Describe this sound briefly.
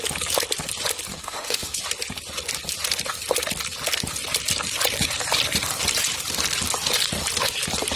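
Stone pestle crushing and grinding garlic, ginger, cinnamon and cloves against a granite mortar.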